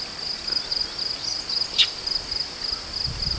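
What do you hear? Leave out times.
Insects chirp in a fast, steady high pulse.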